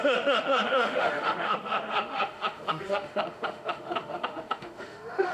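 A group of men laughing together in quick rhythmic chuckles, loudest at the start and dying down, with a fresh burst of laughter near the end.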